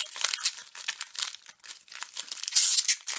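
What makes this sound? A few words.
foil wrapper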